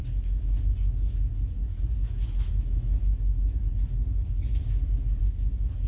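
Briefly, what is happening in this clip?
Net lifter's motor running with a steady low hum while it winds a gillnet up through the ice onto its drum. Scattered clunks and knocks from the net and gear.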